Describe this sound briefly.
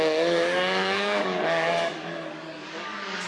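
Two rally cars pass one after the other, each engine revving hard with its pitch repeatedly climbing and dropping through gear changes. A quieter gap with a few sharp clicks falls between the two passes.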